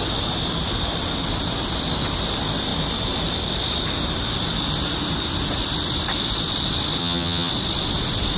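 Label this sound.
insects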